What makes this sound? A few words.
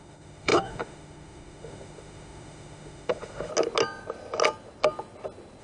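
air rifle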